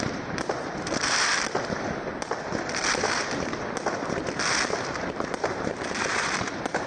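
Many fireworks going off at once: a dense, unbroken run of bangs and crackles, with a swell of hissing crackle about every second and a half.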